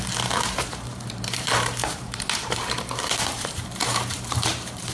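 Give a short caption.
Plastic wrap and bubble wrap around a parcel crinkling and crackling as it is slit with a utility knife and pulled open by hand, in irregular sharp bursts over a low steady hum.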